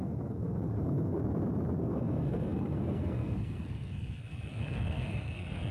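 Jet aircraft engine noise: a steady low rumble, with a faint high whine coming in about one and a half seconds in.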